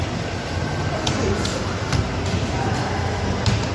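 A steady low hum with a few sharp clicks and faint voices in the background.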